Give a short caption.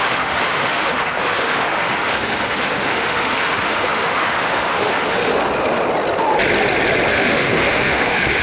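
Polini Thor 250 single-cylinder two-stroke engine driving the pusher propeller of a homemade mono trike, with heavy wind rush on the microphone.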